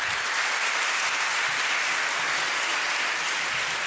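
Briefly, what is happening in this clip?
Auditorium audience applauding: sustained clapping from a large crowd that sets in as a speech ends and slowly tapers off.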